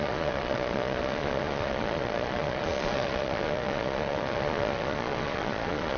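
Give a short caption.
Gas-fired crucible furnace running hot: a loud, steady rush of burner and blower noise with a constant whine, broken only by a few faint clicks.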